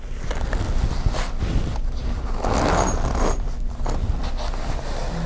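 Rustling and scraping of a plush fabric puppet being squeezed and handled: the cloth chrysalis of a butterfly life-cycle puppet being worked open as the butterfly is pushed out, with a denser rub about two and a half seconds in.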